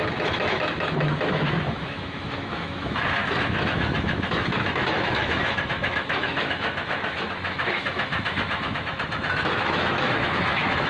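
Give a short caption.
Excavator's diesel engine running steadily close by.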